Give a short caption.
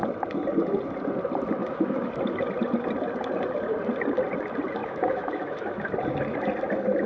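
Underwater noise picked up by a diver's camera: a continuous rush and gurgle of water.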